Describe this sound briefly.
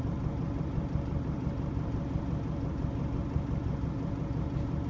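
Single-deck diesel bus engine running steadily, heard from inside the passenger saloon as an even low drone. A few faint ticks sound now and then.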